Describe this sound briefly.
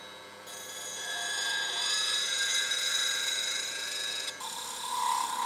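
Schulte Midi Pro wood lathe running with a steady motor whine while a turning tool cuts the spinning wooden workpiece, the cutting coming in short spells. The sound changes abruptly several times.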